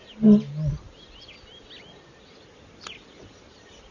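Male lion giving one short, loud grunt of its roar about half a second in, dropping slightly in pitch. Small birds chirp throughout.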